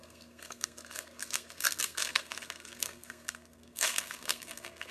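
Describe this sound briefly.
Foil wrapper of a trading-card pack crinkling and tearing as it is opened and the cards are pulled out.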